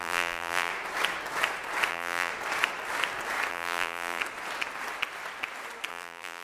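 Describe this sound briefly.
Concert-hall audience applauding.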